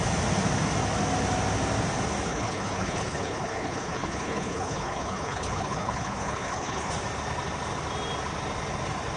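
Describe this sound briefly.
Heavy diesel engine running steadily under a constant hiss.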